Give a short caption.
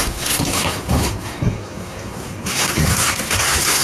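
Packaging being handled: an induction cooktop in polystyrene end pieces and bubble wrap is slid out of its cardboard carton, with irregular rustling, scraping and small knocks.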